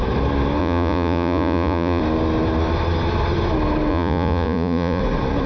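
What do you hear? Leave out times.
Autocross race car engine held at high revs, with brief drops in pitch a few times.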